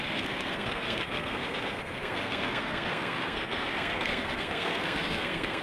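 Wind buffeting the microphone of a camera on a moving road bicycle: a loud, steady rushing noise with no breaks.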